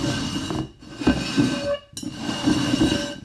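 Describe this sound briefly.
Upturned terracotta flower pots being shuffled and slid across a wooden floor: a grinding scrape with a faint ringing of the clay, in several strokes with brief pauses between.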